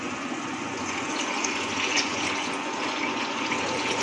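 Water pouring in a steady stream into a frying pan of cooking masala gravy, growing stronger about a second in.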